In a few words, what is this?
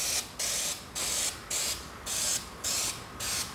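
spray paint can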